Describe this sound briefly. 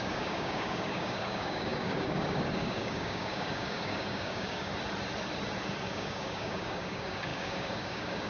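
Double-sided PE extrusion laminating machine with a single extruder running: a steady mechanical rumble with a low hum and a faint high whine.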